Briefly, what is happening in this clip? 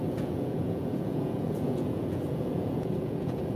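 Propane forge burner roaring steadily.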